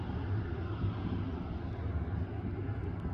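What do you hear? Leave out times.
Jet noise from a Boeing KC-135R Stratotanker's four CFM F108 turbofan engines as it rolls along the runway after landing: a steady rush with a low hum beneath, changing little throughout.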